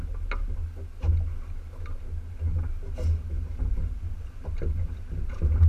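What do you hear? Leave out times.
A small sailboat under way: wind rumbling on the microphone and water splashing along the hull in choppy water, with a couple of sharp clicks.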